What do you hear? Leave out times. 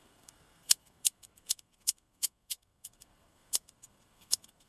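Small steel gearbox parts of an Adler MB250 clicking and clinking against each other as they are fitted together by hand.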